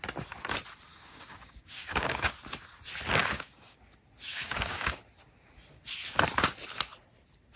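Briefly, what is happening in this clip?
Glossy magazine pages being turned and brushed by hand.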